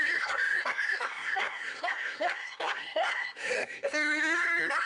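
A person laughing hard in a long run of quick bursts, about three a second, then a longer drawn-out laugh near the end.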